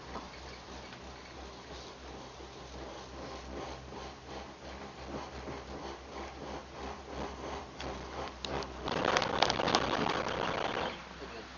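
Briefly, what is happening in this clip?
Genting Skyway gondola cabin riding the cable: a steady hum runs under a rattle of ticks.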